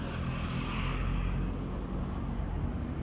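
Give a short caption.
Road traffic from a nearby city street: a steady hum of passing cars.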